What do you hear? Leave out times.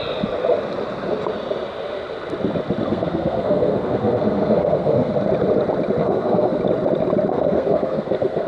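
Scuba regulator exhaust bubbles gurgling and crackling underwater in long exhalations.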